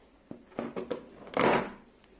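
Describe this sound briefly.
Plastic packing straps on a cardboard box being cut with a knife.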